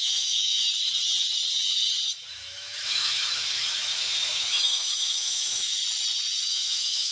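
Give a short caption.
Handheld power cutter cutting into the floor along the marked outline of a floor-spring recess: a steady, high-pitched grinding in three long passes.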